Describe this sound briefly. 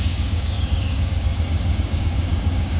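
Diesel train locomotive running with a steady, loud low rumble.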